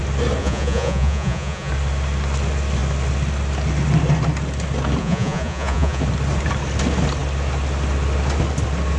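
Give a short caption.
1988 Caterpillar D4C bulldozer's diesel engine running steadily under load while it pushes a blade full of dirt and stumps, with scattered sharp clanks and cracks over the drone.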